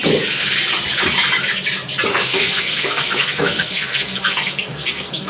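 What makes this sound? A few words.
water tap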